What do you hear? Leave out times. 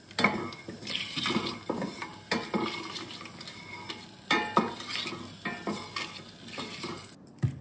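Knife slicing a red onion on a wooden chopping board.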